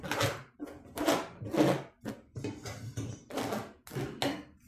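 Rubbing and scraping strokes, about two a second, as heavy bread dough is handled and worked out of the mixer bowl.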